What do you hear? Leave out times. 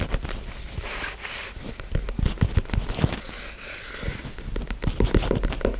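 Headphone cable and its plug handled and rubbed close to the microphone as ASMR: a run of small clicks, taps and scratchy rubbing.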